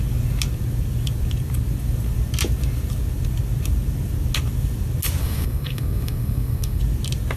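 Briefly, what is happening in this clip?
Plastic building-kit beams and connector pins clicking and tapping as they are handled and pushed together.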